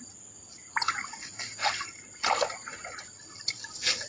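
A few small, scattered splashes and drips of water as hands grope through shallow stream water, quiet between them.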